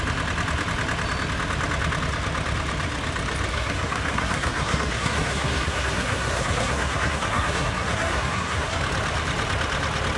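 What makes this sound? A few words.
tractor engine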